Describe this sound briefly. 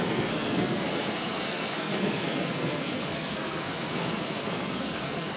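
Heavy rain pouring down steadily, with thunder rumbling.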